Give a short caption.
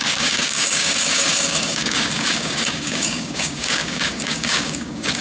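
Plastic food packaging crinkling and rustling as bags of mixed nuts are handled, in irregular bursts.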